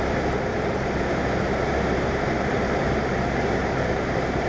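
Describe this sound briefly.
Cessna 172's piston engine and propeller droning steadily in cruise, heard from inside the cockpit.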